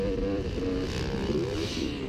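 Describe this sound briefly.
2002 Honda CR250R two-stroke dirt bike engine heard from onboard while it is ridden, revving up and falling off again and again as the throttle is worked through the corners and straights, with scattered knocks from the ride.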